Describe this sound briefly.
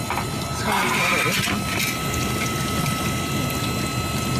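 GE dishwasher running through its wash: a steady low hum of the motor and pump with water moving inside and a thin steady whine above it. The owner says the machine is shaking as it runs.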